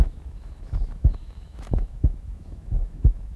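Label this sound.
heartbeat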